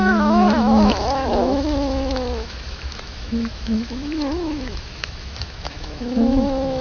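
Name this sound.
cat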